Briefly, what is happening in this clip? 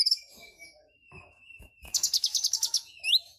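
Male purple-throated sunbird singing excitedly: bursts of rapid, high chirps and twittering trills broken by short pauses.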